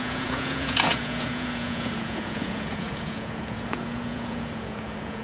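Steady hum of the lure-coursing machine's motor as it drags the lure down the field, with a short loud burst of noise about a second in.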